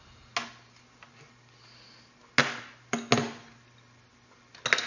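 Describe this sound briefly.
Small metal parts and screws clinking and knocking on a workbench while a knife sharpener is put together with an Allen key: scattered, irregular clicks and clinks, a few of them ringing, over a faint steady hum.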